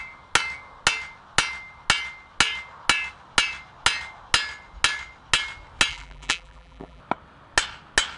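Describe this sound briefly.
Steel hammer peening the edge of a scythe blade on a small peening anvil, thinning the edge cold.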